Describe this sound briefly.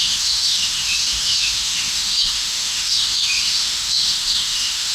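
Small birds chirping, a dense chorus of many short high calls overlapping.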